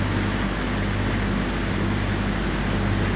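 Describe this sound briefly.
Boat under way on open water.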